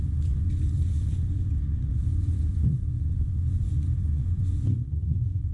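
An engine running steadily with a low, even rumble, with a light knock about two and a half seconds in and another about four and a half seconds in.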